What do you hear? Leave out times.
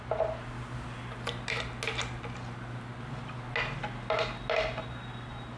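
Irregular knocks and clicks of a plastic blender jar and kitchen utensils as thick blended avocado-seed and turmeric paste is tipped and tapped out into a straining cloth over a bowl, with a steady low hum underneath.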